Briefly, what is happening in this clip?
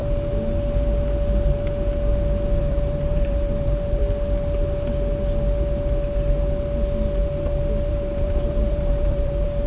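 Low, steady rumble of a car driving slowly through town streets, heard from inside, with a steady single-pitch whine running under it unchanged.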